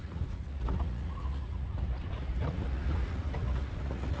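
Low rumbling wind and handling noise on a body-worn camera's microphone, with a few sharp knocks and clicks from handling things at the cage.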